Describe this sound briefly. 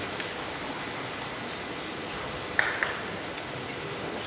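Table tennis ball being struck and bouncing: a handful of sharp, widely spaced ticks, each with a short echo in a large sports hall. The sound starts after a brief silence.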